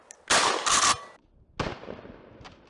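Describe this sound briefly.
12-gauge Mossberg Maverick 88 pump-action shotgun fired rapidly with Aguila mini shells fed through an OPSol Mini Clip adapter.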